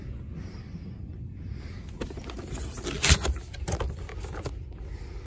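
Handling noise as a boxed toy is held and moved, with a few short knocks about three and three and a half seconds in, over a low steady background hum.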